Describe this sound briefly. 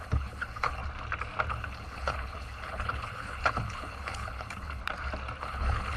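Water rushing and splashing along the bow of a marathon racing kayak paddled at speed, with irregular sharp splashes from paddle blades over a steady low rumble.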